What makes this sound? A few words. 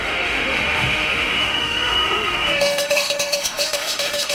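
cowbell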